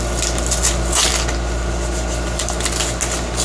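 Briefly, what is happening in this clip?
CDs and their plastic cases and wrapping being handled: scattered sharp clicks and short crinkling over a steady low hum.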